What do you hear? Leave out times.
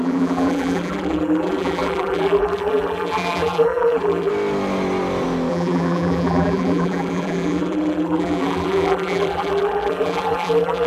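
Stock car engine heard from inside the cockpit, lapping a short oval.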